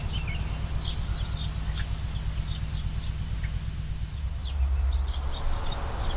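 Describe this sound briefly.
Small birds chirping on and off over a steady low outdoor rumble.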